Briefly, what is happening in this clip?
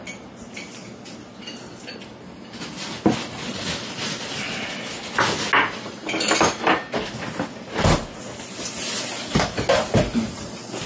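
Stainless steel mixing bowl and cookware clinking and clanking at the stove.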